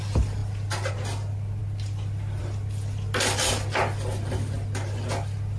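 Dental stone cast handled and set down on a hard tabletop: a soft thump about half a second in, then a short cluster of sharp knocks and clicks about three and a half seconds in, over a steady low hum.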